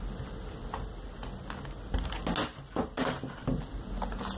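Plastic CD jewel cases being handled and put down on a table: quiet at first, then a string of sharp hard-plastic clicks and knocks with some rustling of a plastic sleeve in the second half.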